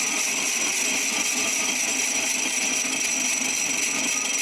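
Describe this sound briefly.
Cotton candy machine running, its spinning head giving a steady high-pitched whine over a rough, even grinding rasp while it spins out sugar floss.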